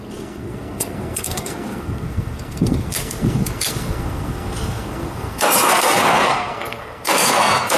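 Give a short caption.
CZ Shadow 2 9mm pistol firing.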